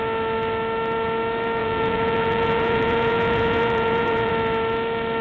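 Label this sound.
model airplane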